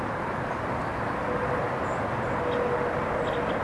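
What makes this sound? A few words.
outdoor ambience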